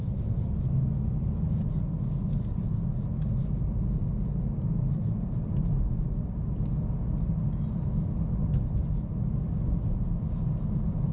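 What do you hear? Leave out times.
Inside the cabin of a 2018 BMW 316d (F30) on the move: its four-cylinder turbodiesel and the road noise make a steady low rumble.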